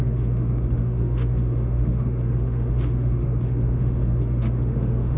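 Steady low electrical hum under a faint hiss, with a few soft clicks.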